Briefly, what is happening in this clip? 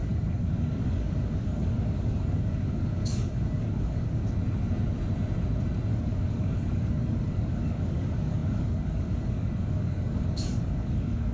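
Regional train running steadily, heard from the driver's cab: a continuous low rumble of wheels on rail and running gear.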